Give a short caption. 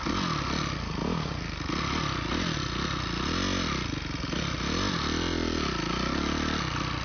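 Dirt bike engine running hard, its pitch rising and falling again and again as the throttle opens and closes.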